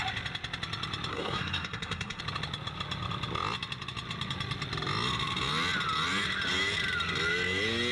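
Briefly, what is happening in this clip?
Small trials motorcycle engine running throughout.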